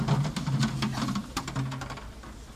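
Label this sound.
plastic containers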